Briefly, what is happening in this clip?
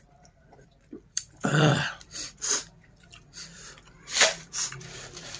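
A man eating: quiet chewing and small mouth clicks.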